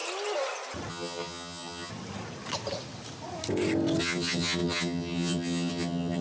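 Sharp clicks and knocks of plastic PVC pipe fittings being handled and fitted at the concrete base, a quick cluster of them between about three and a half and four and a half seconds in.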